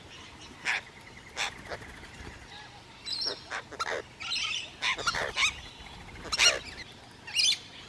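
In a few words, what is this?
lorikeet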